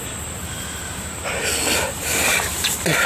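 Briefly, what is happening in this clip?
A person sniffling and breathing hard in short bursts.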